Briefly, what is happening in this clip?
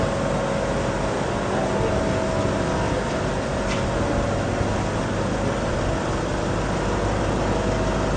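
A steady machine hum with a few held tones that does not change.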